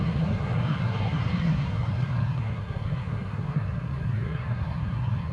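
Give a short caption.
Jet airliner passing on its landing approach.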